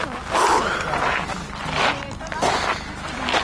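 Footsteps crunching on a loose volcanic-gravel trail at a walking pace, with faint voices of other people in the background.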